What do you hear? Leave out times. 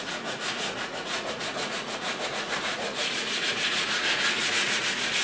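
Sandpaper (240 grit) rubbed by hand in quick, even back-and-forth strokes over a painted microwave door, scuffing off the old red spray paint.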